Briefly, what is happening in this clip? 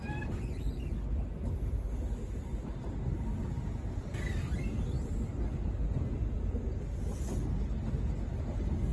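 A CrossCountry InterCity 125 High Speed Train's coaches rolling slowly past as it pulls away.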